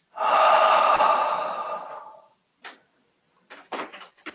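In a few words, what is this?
breathing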